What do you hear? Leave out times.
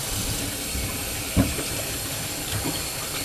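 Kitchen faucet running steadily into the sink, water flowing down the drain: a test of whether the drain line, just cleared with a power auger, now flows.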